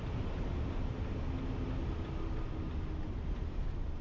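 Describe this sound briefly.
Steady road noise heard from inside a vehicle's cabin at highway speed.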